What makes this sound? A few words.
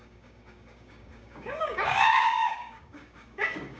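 laughter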